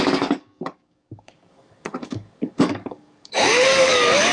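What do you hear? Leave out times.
Cordless drill driving screws through a metal piano hinge into a wooden drawer.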